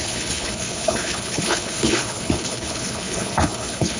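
Wooden spoon stirring pancetta, onion and tomato in a nonstick frying pan, with several light knocks of the spoon against the pan over a faint steady sizzle of the mixture frying in the pancetta's rendered fat.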